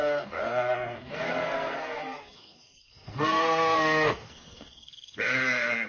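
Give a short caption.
Sheep bleating over and over, about nine calls with short pauses between them, some of the calls wavering in pitch.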